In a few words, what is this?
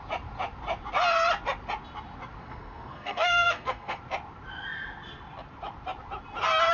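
chicken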